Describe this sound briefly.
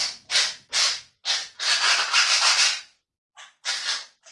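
Hand sanding of a cast iron wood stove door with 50-grit sandpaper, scrubbing embedded rust off the frame: quick rasping strokes with short pauses between them.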